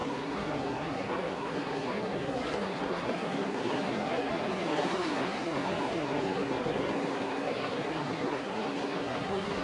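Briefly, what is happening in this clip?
Shallow ocean surf washing in and breaking, a steady rushing noise.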